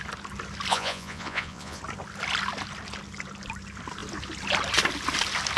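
Sea kayak paddle dipping into calm water, with small irregular splashes and drips running off the blades as the kayak glides along, over a low steady hum.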